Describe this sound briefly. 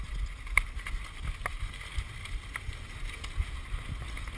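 Mountain bike rolling fast down a rough gravel trail: a steady low rumble from the tyres and wind, with frequent sharp clicks and rattles as the bike jolts over the ground. Heard from a GoPro on the rider's chest.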